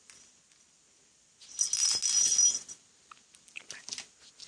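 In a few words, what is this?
jingle ball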